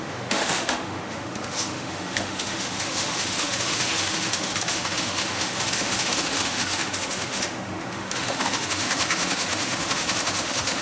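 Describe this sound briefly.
A wire balloon whisk beats eggs into melted chocolate and butter in a stainless steel bowl.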